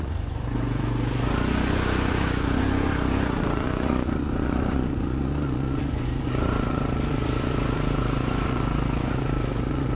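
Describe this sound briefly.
ATV engine running continuously under load on a trail ride, its note rising and falling with the throttle. There are several brief drops in the engine sound along the way.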